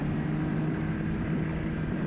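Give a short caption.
Yamaha four-stroke three-cylinder snowmobile running at a steady trail speed, heard from the rider's seat. Its engine note drifts slightly up and down.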